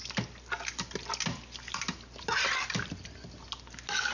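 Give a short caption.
Metal spoon stirring pork chunks and broth in a stainless steel Instant Pot inner pot, scraping and clinking against the pot again and again.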